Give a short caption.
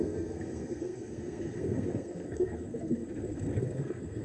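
Muffled underwater noise: a steady low rumble with gurgling water and air bubbles.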